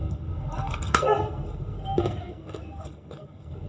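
Teeth biting and crunching half-roasted lumps of edible clay (nakumatt): a few separate crisp crunches, the loudest cluster about a second in.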